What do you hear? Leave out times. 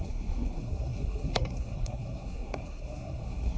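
Wind buffeting the microphone of a camera on a moving bicycle: a loud, steady low rumble.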